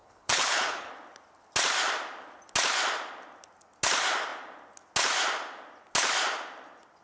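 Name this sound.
pistol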